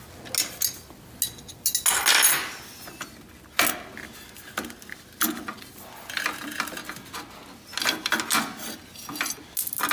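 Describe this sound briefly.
Steel wrenches clicking and clinking against bolts and the aluminium carriage frame of an Innova longarm quilting machine as bolts inside the carriage are loosened. Irregular sharp clicks.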